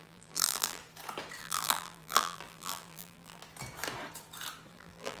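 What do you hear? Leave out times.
Close-up crunching and chewing of hard kerupuk crackers: a string of crisp bites.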